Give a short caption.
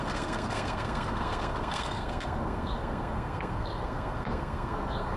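Light rattles and clicks of a wheelchair being wheeled and handled at the back of an SUV.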